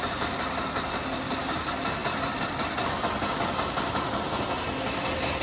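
Grain-drying and handling machinery at GSI grain bins running: a steady rushing drone of fans and motors with a faint hum, cutting in sharply just after the start.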